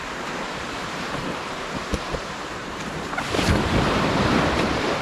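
Small waves breaking and washing up a sandy beach, with wind on the microphone; the wash swells louder about three seconds in. The sound drops off suddenly near the end.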